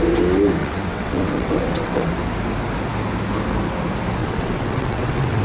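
A dove cooing a few low notes over a steady low hum.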